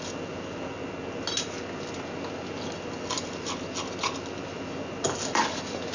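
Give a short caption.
A metal spoon clinking and scraping against a stainless steel bowl while scooping rice into a squid tube: scattered light clinks.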